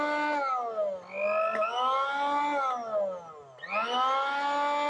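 Motor of a repaired National Super blender base, run with no jar fitted, whining as it is switched on and off: it spins up, runs, then winds down, about every two seconds, with a click near the middle. The motor, dead before the repair, now runs normally again.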